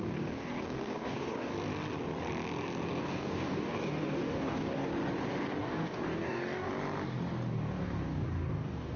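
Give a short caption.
Classic café racer motorcycle engines accelerating, revving and easing off in turn, their pitch climbing and dropping through the gears.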